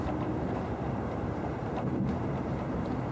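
Distant fireworks: a muffled boom about one and a half seconds in, and faint crackling of bursting stars early and again near the end, over a steady low rumble.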